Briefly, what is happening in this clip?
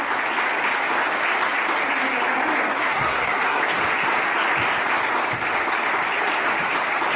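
Audience applauding steadily, a dense clapping that holds at an even level throughout.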